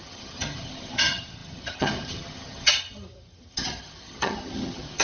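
Steel tyre iron and tyre changer parts clanking against a steel wheel rim while a tyre is worked off or on: about seven sharp metallic clanks, with a low hum from the tyre changer's motor underneath that stops briefly past the middle.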